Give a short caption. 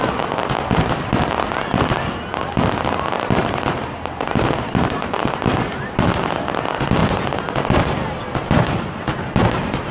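Aerial fireworks display.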